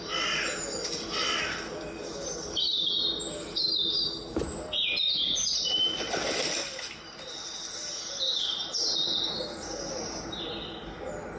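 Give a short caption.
Recorded birdsong played through an Amazon Echo Show's speaker: many short chirps and trills from several birds throughout.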